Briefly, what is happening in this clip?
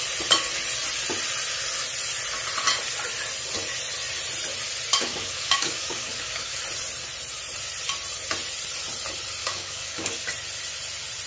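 Mutton pieces frying in hot oil with whole spices in an aluminium pressure cooker, seared until their redness turns white: a steady sizzle, with a spoon scraping and knocking against the pot as the meat is stirred. The sizzle slowly dies down.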